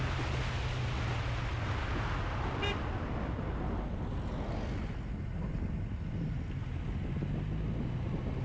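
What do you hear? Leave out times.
Alfa Romeo Spider on the move: its engine runs steadily under a continuous rush of wind and road noise.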